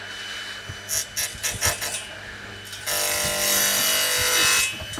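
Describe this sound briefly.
Radial arm saw switched on and spinning up to a steady whine.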